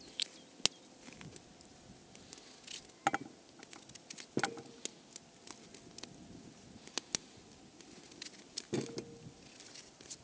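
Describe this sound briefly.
Knife cutting peeled potatoes by hand over an enamel bowl.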